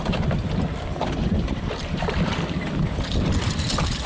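Wind buffeting the microphone over water moving against a small boat's hull, with scattered light clicks and knocks.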